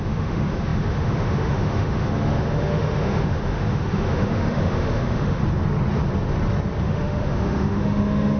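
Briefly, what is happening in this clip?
Porsche Boxster S race car's flat-six engine heard from inside the cockpit, pulling away from a standstill and accelerating hard through the gears.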